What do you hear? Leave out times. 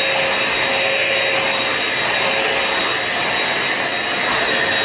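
Household vacuum cleaner switched on and running.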